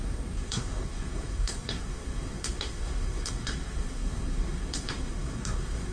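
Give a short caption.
Front-panel push buttons on an Ascon Tecnologic K39 PID temperature controller clicking faintly as they are pressed to step through its menu: about a dozen short, sharp clicks, several in quick pairs.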